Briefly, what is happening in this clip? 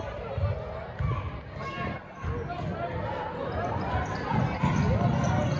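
Basketball dribbling on a hardwood gym floor amid spectators' voices, echoing in a large gym.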